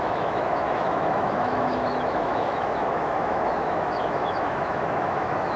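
Jet engine noise from an Airbus A320-232's twin IAE V2500 turbofans as the airliner rolls out on the runway after touchdown: a steady rushing roar that eases slightly near the end. Small birds chirp faintly above it.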